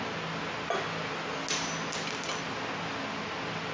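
Metal engine parts clinking as they are handled: a sharp click about a second in, then a bright ringing clink followed by a few lighter taps.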